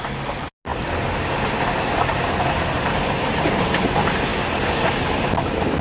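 Car running along a gravel road, heard inside the cabin: a steady rumble of engine and tyres on loose gravel. The sound cuts out completely for a moment about half a second in, then carries on.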